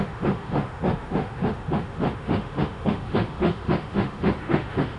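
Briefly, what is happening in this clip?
Ivatt 2MT steam locomotive's exhaust chuffing as it pulls away.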